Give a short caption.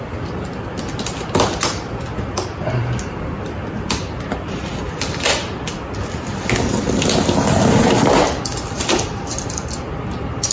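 Hands working open a cardboard box sealed with packing tape: scattered clicks, scratches and rustles as the tape is picked at and peeled.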